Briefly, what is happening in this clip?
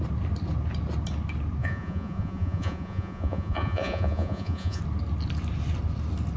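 Close-miked eating sounds: quiet chewing and small mouth clicks over a steady low hum.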